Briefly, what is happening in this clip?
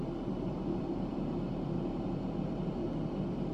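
Steady low hum and whir of a mains-powered workshop machine running without change.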